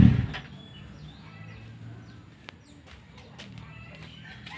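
Kawasaki Z750's inline-four running steadily at idle through a Mivv aftermarket exhaust. It is switched off well under half a second in and dies away, leaving faint bird chirps and a few light clicks.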